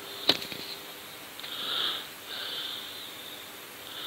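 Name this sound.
breathing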